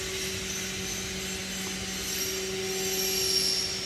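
Steady machinery hum in a workshop: a low, even drone with two constant tones under a steady hiss.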